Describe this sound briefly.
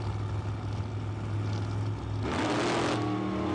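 Monster truck engines idling with a steady low rumble.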